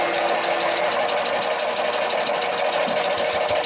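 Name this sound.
printer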